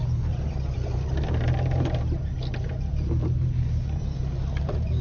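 A steady low engine hum runs throughout, with light scrapes and clicks from a scale RC crawler truck's tyres and chassis working up a granite boulder.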